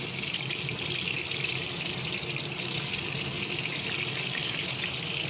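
Sliced sweet potato sizzling in hot oil and melted sugar in a wok. The sizzle starts suddenly as the slices go in and then runs on evenly with fine crackling, over a steady low hum.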